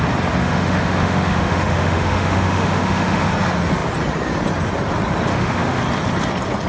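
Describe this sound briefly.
Semi-truck's diesel engine running as the tractor-trailer moves slowly on an icy road.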